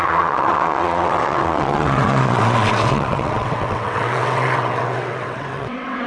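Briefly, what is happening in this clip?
Rally cars at speed. First an Alpine A110's turbocharged four-cylinder engine comes past, its pitch falling as it slows for a bend.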